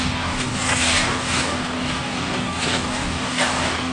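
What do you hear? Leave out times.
9.8 hp outboard motor running at a steady pitch as it drives an inflatable boat through the chop, with water splashing and slapping against the hull and wind buffeting the microphone.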